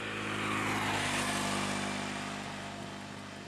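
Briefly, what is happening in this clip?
A motor vehicle passing by.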